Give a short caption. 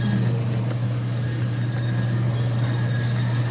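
A steady low hum throughout, with a few faint, short bird chirps and quiet voices now and then.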